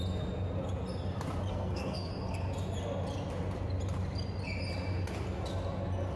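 Badminton rally: sharp racket strokes on the shuttlecock, a couple of them loud, amid many short squeaks of sports shoes on the court floor, over a steady low hum in a large hall.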